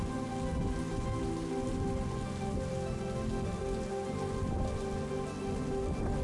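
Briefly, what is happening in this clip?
Steady rain falling, with a low rumble underneath and a few held steady tones.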